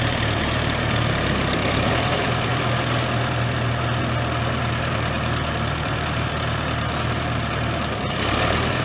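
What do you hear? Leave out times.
The 1940 Allis-Chalmers W Speed Patrol's four-cylinder gas engine runs steadily at idle.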